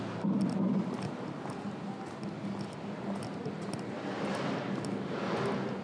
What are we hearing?
Soundscapes > Urban
Soundscape in the Puerto neighborhood of Valparaiso. We hear footsteps, metalic doors, people chatting in the distance and the sound of a cumbia through a device.